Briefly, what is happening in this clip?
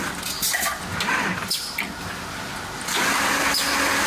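Automatic protective-film laminating machine running on long profiles: a steady mechanical running noise.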